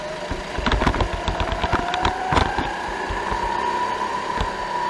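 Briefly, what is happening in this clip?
Onboard sound of a Sodi rental go-kart's engine running at racing speed.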